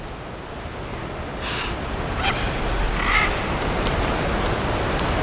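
Rainforest ambience: a steady high-pitched insect drone, with a few short bird calls from about two seconds in.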